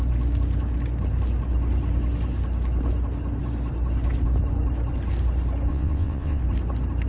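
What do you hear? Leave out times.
A motor running steadily, a low hum with a faint droning tone that fades in and out, and scattered light clicks over it.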